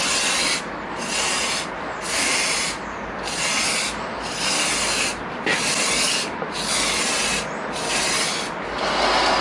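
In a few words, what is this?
spray paint can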